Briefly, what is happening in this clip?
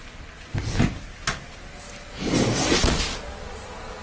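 Pickup tailgate being unlatched and lowered.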